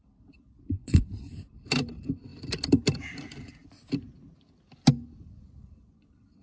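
Handling noise from an air rifle and its scope-mounted phone being shifted: a run of sharp knocks and clicks with a brief rustle in the middle, loudest near the start and again near the end.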